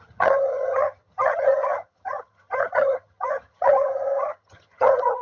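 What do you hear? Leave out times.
Walker coonhounds barking treed at a raccoon up the tree: a run of short, loud chopping barks.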